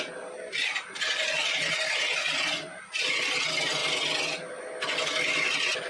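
Bowl gouge cutting a spinning wooden bowl on a wood lathe: a high hiss of the cut that comes in several strokes broken by short pauses, over the steady hum of the lathe.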